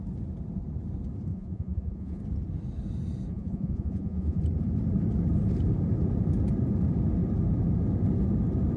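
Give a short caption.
Airbus A320 jet engines and takeoff-roll rumble heard from inside the cabin over the wing.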